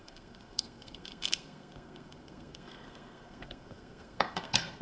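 Small metal mounting pins and plastic parts of a Hyper 212 CPU cooler backplate clicking as they are handled and fitted together by hand: a few light clicks about one and a half seconds in, and a louder cluster of clicks near the end.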